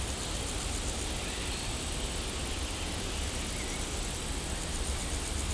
Rue de Vars, Chindrieux, France - Prairie stridulante
Par une chaude journée, les insectes stridulent dans une prairie sèche, le vent fait frémir les feuillages, quelques oiseaux des bois environnants chantent, tandis que la RD991 envoie ses ronronnements de motos plus ou moins agressifs .
19 June 2022, 18:20